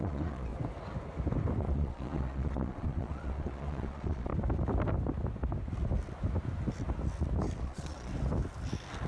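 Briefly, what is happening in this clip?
Wind buffeting the microphone of a camera carried on a moving bicycle: a low, rumbling rush that swells and eases in gusts.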